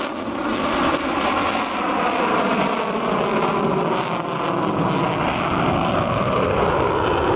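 Sukhoi Su-57 fighter jet flying a display manoeuvre, its twin jet engines making a steady rushing roar with wavering tones that slide in pitch. The low rumble grows stronger about two-thirds of the way in.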